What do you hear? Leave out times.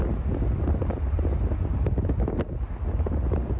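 Wind noise on the microphone and road noise from a car driving. The noise fades as the car slows in traffic.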